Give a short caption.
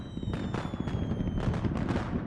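Fireworks going off: a rising rush of noise.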